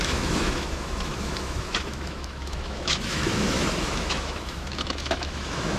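Wind buffeting the microphone, with small waves washing onto a pebble beach and a few sharp clicks of stones.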